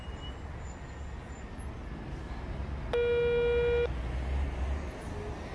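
Telephone ringback tone: a single steady beep about a second long, starting a little over two and a half seconds in.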